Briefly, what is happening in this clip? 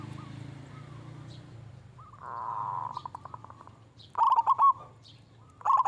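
Zebra dove (perkutut) cooing loudly.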